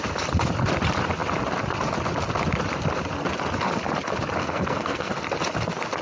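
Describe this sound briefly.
Mountain bike descending a rough dirt trail: tyres rolling over dirt and dry leaves, with the chain and frame rattling and knocking over bumps.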